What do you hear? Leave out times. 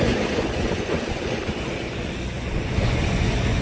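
Truck driving along a highway, heard from the cab: engine drone, tyre and road noise, and wind on the microphone.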